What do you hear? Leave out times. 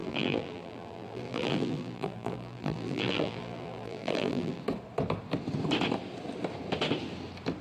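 Skateboard wheels rolling on asphalt, broken by repeated sharp clacks and slaps of the board hitting the ground.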